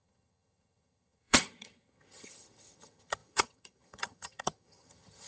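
A single .22 rimfire rifle shot from a 1941 Marlin 81 DL bolt-action rifle, sharp and loud. It is followed a second or so later by a quick run of smaller metallic clicks as the bolt is worked to eject the spent case and feed the next round from the tube magazine.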